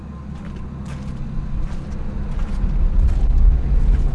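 A vehicle engine idling steadily, with a low rumble that swells and grows louder about one and a half seconds in.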